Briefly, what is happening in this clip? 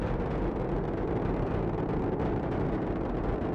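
Steady low rumble of the Space Launch System rocket climbing after liftoff, heard from the ground: two solid rocket boosters and four RS-25 core-stage engines firing together.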